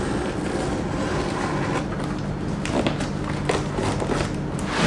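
Snap-off utility knife slitting plastic packing tape on a cardboard box: crackling and scraping of tape and cardboard with scattered clicks, and a louder tearing sound near the end.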